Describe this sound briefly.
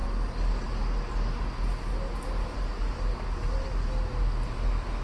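City street ambience: a steady low rumble of road traffic, with footsteps walking at an even pace on pavement and a few faint bird chirps.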